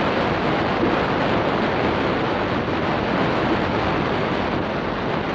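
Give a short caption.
Loud, steady rushing noise with no distinct events.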